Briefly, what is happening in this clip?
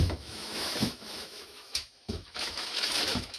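Rustling and crinkling of a jacket and its packaging being handled and folded, with a couple of soft knocks.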